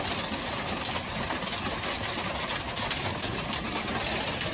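Hail pelting a boat's deck and cabin roof in a heavy hailstorm: a dense, steady clatter of countless small ice impacts.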